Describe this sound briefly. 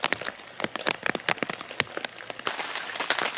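Steady rain falling on a tent and on wet gravel and puddles, a dense patter of countless drops.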